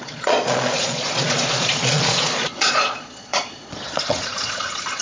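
Tap water running onto soaked kidney beans in a stainless-steel colander in a steel sink, starting with a click about half a second in and stopping after about two seconds. A few sharp clanks of steel kitchenware being handled follow.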